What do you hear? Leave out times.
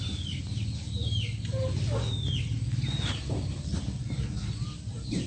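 Chickens clucking faintly off and on, with many short high chirps in between.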